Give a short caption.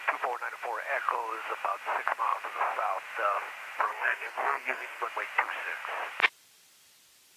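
VHF aircraft radio transmission heard through the headset audio.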